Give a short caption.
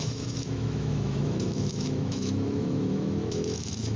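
Arc welding with a stick electrode on steel: the arc crackles and sizzles over a steady low hum.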